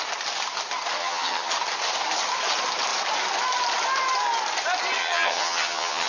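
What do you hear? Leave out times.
Many Camargue horses' hooves clattering on an asphalt street in a dense, continuous patter, with people shouting and calling over it.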